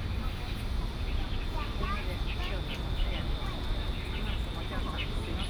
瑠公圳水源池, National Taiwan University - Bird sounds
Bird sounds, Ecological pool, In the university
Da’an District, Taipei City, Taiwan, February 2016